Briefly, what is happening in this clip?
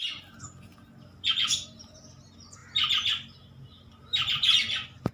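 Tailorbird nestlings cheeping from the nest.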